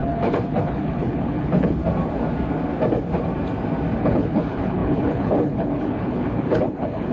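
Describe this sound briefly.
JR West 207 series electric train running along the line: a steady rumble of the running gear, with the wheels clicking over rail joints at uneven intervals and a faint motor whine that comes and goes.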